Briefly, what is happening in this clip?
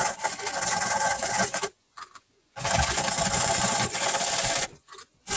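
Dry rubbing and scraping from hands working on an opened LCD television's chassis, likely while corrosion is cleaned off.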